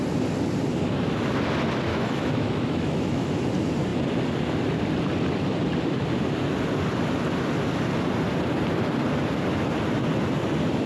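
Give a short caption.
Steady rushing noise of wind on the microphone and water, swelling a few times.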